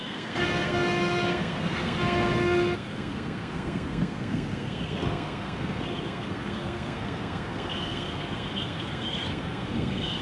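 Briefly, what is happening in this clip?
Road traffic running by.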